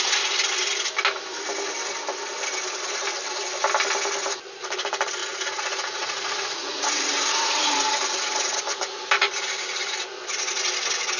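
Sandpaper rubbed by hand over a wooden board, a faint scratchy rasp in strokes with short pauses. A few sharp knocks break in, the loudest about nine seconds in, as the board is handled.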